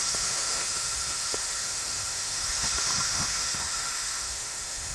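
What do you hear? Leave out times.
Compressed air hissing steadily into a pneumatic golf-ball cannon's air chamber as it recharges toward firing pressure, with a few faint ticks.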